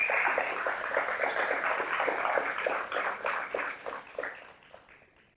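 Audience applauding, a dense patter of many hands that dies away and stops about five seconds in.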